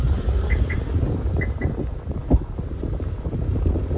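Wind buffeting the microphone of a moving car, over a low road and engine rumble. Two quick pairs of short high chirps come about a second in and near two seconds, and a single thump sounds past the middle.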